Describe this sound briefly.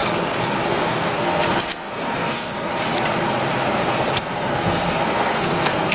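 Eggs frying under a lid in a non-stick pan: a steady sizzle with small crackles and pops.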